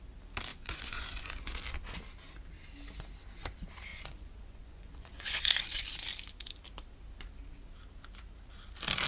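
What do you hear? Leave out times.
Orange masking tape being peeled off the edges of watercolour paper in about six separate pulls.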